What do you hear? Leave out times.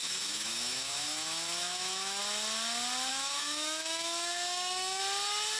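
Duramax drop-in turbocharger spun on a VSR balancing rig.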